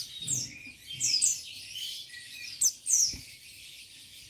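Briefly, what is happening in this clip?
Buxtoni white-eye (pleci) calling.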